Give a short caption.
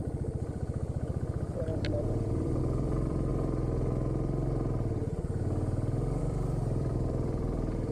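Royal Enfield single-cylinder motorcycle engine running under way at low speed.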